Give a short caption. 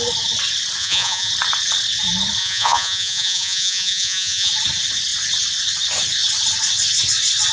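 A steady, high-pitched drone of insects calling in chorus.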